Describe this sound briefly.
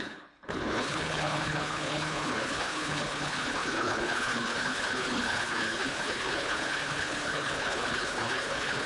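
A two-stroke dirt bike's engine catches within the first couple of kicks after a rebuild and runs loudly and steadily, its pitch falling away as it leaves. Later, other dirt bike engines rev up and down.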